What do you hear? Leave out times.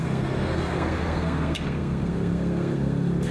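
Metal spatula scraping and clinking against a steel wok as noodles and bean sprouts are stir-fried, over a steady sizzle.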